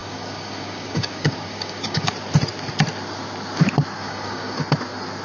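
Scattered clicks of a computer keyboard and mouse: about half a dozen short, sharp taps a second or so apart, over a faint steady hum.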